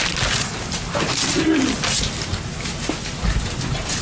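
Thin Bible pages rustling faintly as they are turned by hand, with a brief low hum about halfway through.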